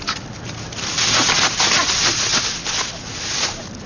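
Rustling with many light clicks from about a second in until near the end, from hands working at a pair of roller skates to fasten them.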